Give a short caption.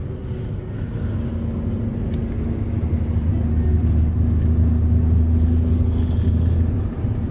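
Road and engine noise heard from inside a moving car's cabin.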